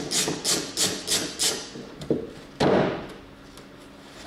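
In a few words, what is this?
ratchet wrench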